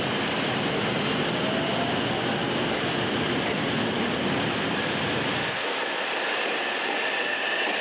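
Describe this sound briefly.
Electric multiple-unit commuter train moving slowly along the platform, with a rising whine from its motors as it gathers speed and wheels clacking over the rail joints.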